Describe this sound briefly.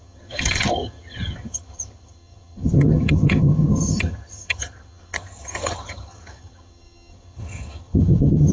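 Wind buffeting the microphone in gusts, with several sharp clicks of an iron club striking golf balls.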